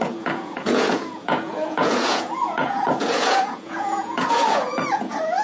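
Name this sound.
puppy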